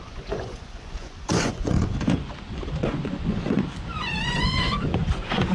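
Oars working in the oarlocks of a small aluminum jon boat give several hollow knocks and clunks, with a short wavering squeal about four seconds in. Wind rumbles on the microphone underneath.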